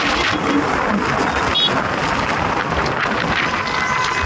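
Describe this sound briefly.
Wind on the microphone and the rush of a flooded river, with road traffic passing.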